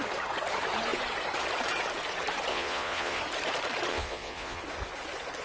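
Shallow stream rushing and splashing over rocks: a steady, dense rush of water that turns quieter about three and a half seconds in.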